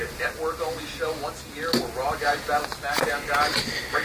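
Paper trading cards being handled and dealt from a stack, with three sharp card clicks in the second half, under a faint low voice.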